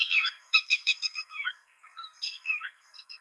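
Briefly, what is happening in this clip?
Red-wattled lapwing calling: sharp, high notes repeated in quick runs.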